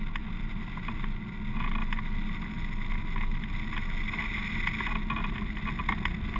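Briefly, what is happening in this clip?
Steady rush of airflow over the microphone of a camera mounted on a hang glider in flight.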